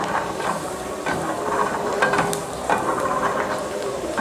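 Julienned ginger sizzling and crackling in hot oil in a small frying pan, being fried until fragrant.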